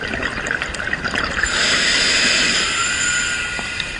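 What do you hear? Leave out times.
A scuba diver breathing through an open-circuit regulator underwater.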